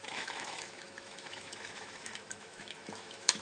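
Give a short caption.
Metal utensils clinking, knocking and scraping against a stainless-steel stockpot of chicken broth as it is stirred and worked, in irregular clatters.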